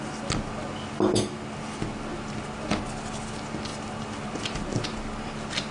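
Soft knocks and taps of hands kneading a soft flour dough on a silicone baking mat, a few scattered strokes, the loudest a quick double knock about a second in.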